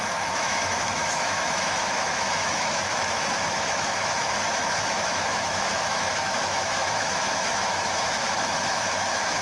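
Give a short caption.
Steady running noise of an EP07P electric locomotive heard from its cab as it travels along the line: a constant hum with a few steady tones over a low rumble from the wheels on the rails.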